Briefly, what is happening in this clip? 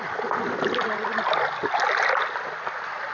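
Shallow river water gurgling and burbling close to the microphone.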